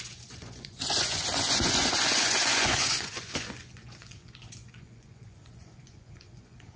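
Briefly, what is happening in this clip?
Cardboard box and plastic packaging being handled and unpacked: irregular rustling, crinkling and tearing of plastic and cardboard.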